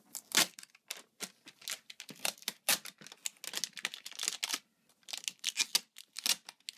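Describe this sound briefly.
Cardboard and foam packing of an iMac box being handled and pulled open: a busy run of short scrapes, rustles and clicks.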